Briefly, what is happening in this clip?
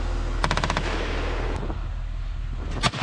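Armored vehicle diesel engine running as a steady low drone.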